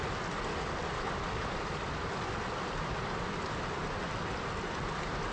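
Steady rush of a fast river flowing over rocks and riffles.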